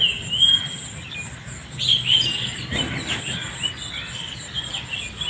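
Birds chirping in many short, high calls, over a steady high insect buzz.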